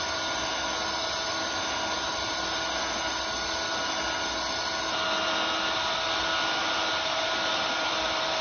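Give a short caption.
Sawmill machinery running steadily with a whine and a hiss.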